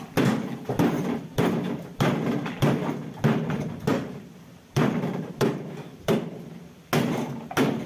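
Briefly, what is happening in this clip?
A hammer striking the sheet-metal cabinet of an old refrigerator being broken apart for scrap.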